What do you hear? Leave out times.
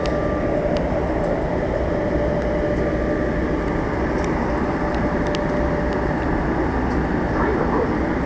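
AEM-7 electric locomotive standing at the platform, its cooling blowers and transformer running with a steady hum and a constant tone over a low rumble.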